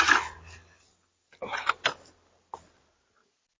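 Soft rustle, then a few light knocks of a beehive nuc box being handled and shifted, with one faint tick about two and a half seconds in.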